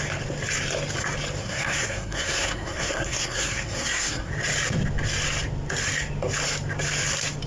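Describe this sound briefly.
Hand whisk beating a thick cocoa batter in a plastic bowl, its wires slapping through the batter and scraping against the bowl.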